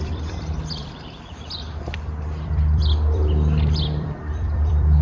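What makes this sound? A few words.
bird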